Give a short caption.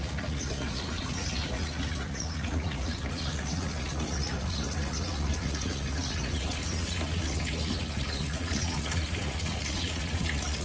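Water splashing and trickling steadily into a garden koi pond from a pipe outlet.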